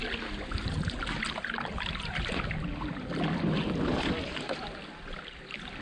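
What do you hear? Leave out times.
Kayak paddling on calm water.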